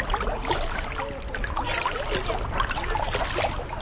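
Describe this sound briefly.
River water sloshing and splashing close by around a person drifting in the current, a steady run of small splashes over a low rumble.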